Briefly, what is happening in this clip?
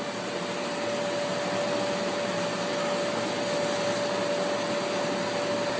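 Multi-layer extrusion coating and laminating machine running in production: a steady, loud machine rush with a constant mid-pitched whine.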